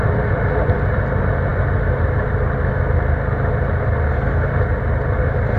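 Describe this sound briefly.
ATV engine running steadily under throttle as the machine rides along.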